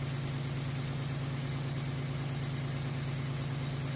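PACCAR MX-13 inline-six diesel idling steadily while the truck sits parked running a DPF regen: an even low hum with a rapid regular pulse. The engine is leaking compression into the cooling system, pushing the coolant tank pressure up fast.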